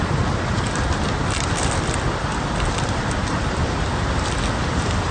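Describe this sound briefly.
Chipmunk rummaging in a heap of peanuts and seed.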